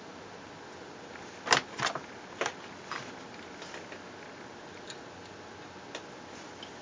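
Light clicks and taps of small tools and objects handled on a workbench: a quick cluster of four about two seconds in, the first the loudest, then a few fainter scattered ticks, over a faint steady hiss.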